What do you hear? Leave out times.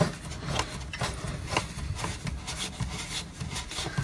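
Small clicks and rubbing of a washing machine hose's metal coupling being screwed by hand onto the threaded spout of a laundry faucet.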